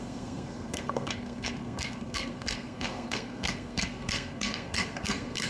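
Ice cubes knocking against the inside of a metal cocktail shaker as it is tipped and tapped to get the last eggnog out. The sharp clicks come about three a second from half a second in and grow louder towards the end.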